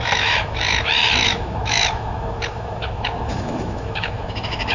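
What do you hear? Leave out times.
A crow cawing.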